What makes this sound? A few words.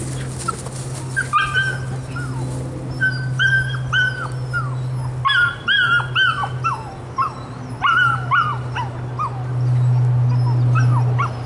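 puppy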